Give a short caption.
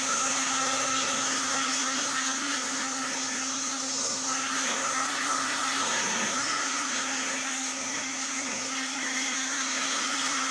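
Black & Decker heat gun running steadily, its fan blowing hot air in a rushing noise with a steady hum underneath.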